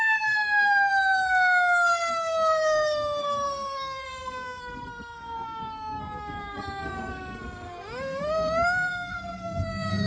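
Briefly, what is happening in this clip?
Fire apparatus mechanical Q sirens wailing.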